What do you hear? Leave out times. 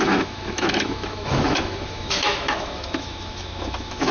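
Clicks, taps and scuffs of a stainless braided hydraulic hose and its metal fittings being handled and routed among engine parts.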